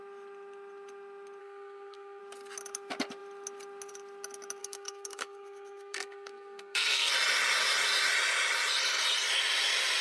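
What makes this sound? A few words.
blowtorch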